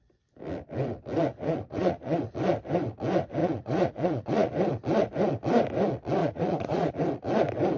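Toy monster truck's chunky plastic wheels rolling and rubbing as it is pushed quickly back and forth on a smooth hard surface. The strokes come evenly, about three a second, each swelling and fading.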